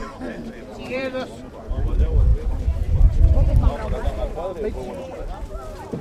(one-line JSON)
{"title": "Feria de alimentos, Montevideo, Uruguay - cuánto es?", "date": "2011-03-27 13:44:00", "description": "The market is getting crowded and busy. You can buy vegetables, fruits and meet.", "latitude": "-34.90", "longitude": "-56.18", "altitude": "34", "timezone": "America/Montevideo"}